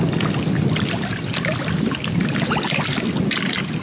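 Shallow water lapping and trickling among oyster-covered rocks: a steady low rush with scattered small clicks and pops.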